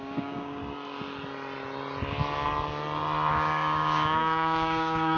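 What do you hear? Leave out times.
DLE 40cc boxer-twin gasoline engine of a large RC Extra 300 in flight, its stock barrel mufflers fitted with silencers: a steady droning engine note with a clear pitch, lower and milder than the high-pitched stock-muffler sound and close to a full-size aircraft engine.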